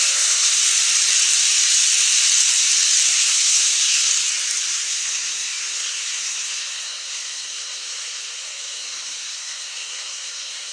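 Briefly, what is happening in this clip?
N-scale TOMIX model of a Toei 10-300 series train running on its track.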